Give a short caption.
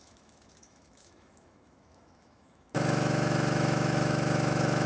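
Window water-penetration test rig running: a loud, steady mechanical drone with a hiss of water spraying from the rain-rack nozzles onto the glass.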